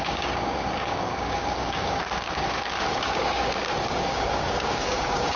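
Plastic zip-top bag crinkling in scattered crackles and clicks as floured fish pieces are handled inside it, over a faint steady background hiss.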